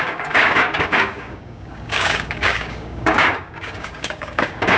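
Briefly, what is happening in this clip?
Plastic Oreo cookie packet crinkling and rustling in bursts as it is handled, with a few light taps as cookies are set down in an aluminium foil pan.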